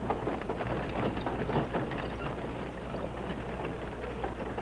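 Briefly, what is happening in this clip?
Horse hooves clopping and a wooden-wheeled wagon rolling on a dirt street, a dense crackling patter over a steady low hum.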